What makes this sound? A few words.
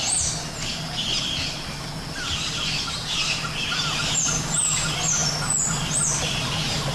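birds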